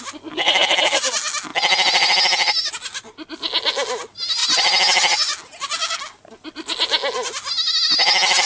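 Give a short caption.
Goats bleating over and over, about fifteen loud calls with short pauses between.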